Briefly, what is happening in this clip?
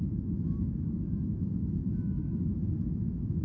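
Steady low roar of jet engines and airflow heard inside the cabin of a Ryanair Boeing 737 climbing after takeoff.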